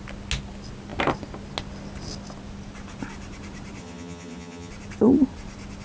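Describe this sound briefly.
Copic Ciao alcohol marker's brush nib dabbed and stroked on paper: a few sharp ticks and short scratchy strokes with pauses between.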